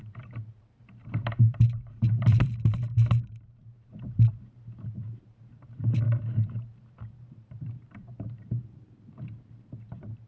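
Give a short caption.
Irregular knocks, bumps and splashes on a kayak as a large whitemouth croaker is landed and handled on board, over water lapping at the hull.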